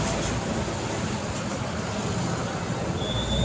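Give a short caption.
Road traffic driving past.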